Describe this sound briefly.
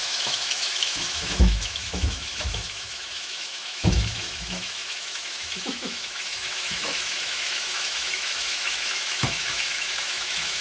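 Raw chicken pieces frying in hot oil in a karahi: a steady sizzling hiss, with a few dull knocks as pieces go into the pan.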